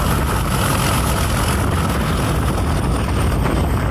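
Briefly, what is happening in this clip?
English Electric 12SVT diesel engine of a Class 31 locomotive working steadily as the train runs along, heard from the cab side window.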